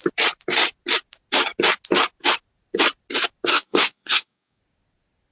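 Sanding block scraped in quick short strokes, about four a second, along the edge of a ceramic tile coaster, tearing off the excess decoupaged paper; the strokes stop a little before the end.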